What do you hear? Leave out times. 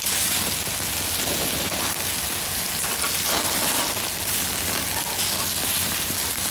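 Pork pieces sizzling on the grate of a charcoal kettle grill: a steady hiss with scattered sharp pops and crackles.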